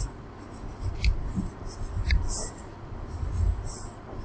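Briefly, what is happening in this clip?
Wax crayon scribbling zigzag lines on paper: faint, repeated scratchy strokes in an uneven rhythm, with soft knocks as the sheet is turned on the table.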